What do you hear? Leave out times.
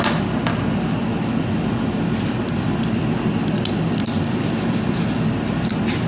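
Scattered small metallic clicks and clinks of a stainless-steel watch bracelet being handled.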